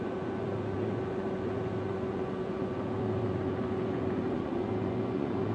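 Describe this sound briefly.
A steady, loud machine drone with several constant humming tones and a faint whine above them.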